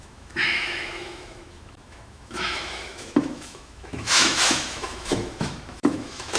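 Hands working a rubber vacuum hose and plastic tee fitting in an engine bay: a string of irregular rubbing and knocking handling noises, the loudest about halfway through and again near the end.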